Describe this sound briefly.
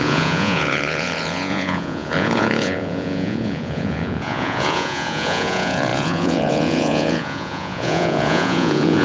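Motocross dirt bike engines revving hard, their pitch rising and falling again and again as the throttle is opened and shut over the jumps.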